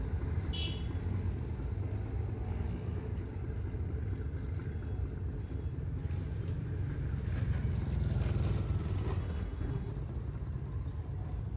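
Steady low engine rumble of street traffic and a diesel locomotive running. A brief high squeak comes about half a second in, and the rumble grows louder for a couple of seconds past the middle.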